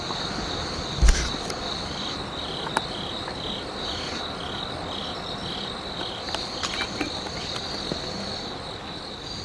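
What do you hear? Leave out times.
Crickets chirping in a steady, finely pulsed high trill. Handling noise on the microphone cuts across it.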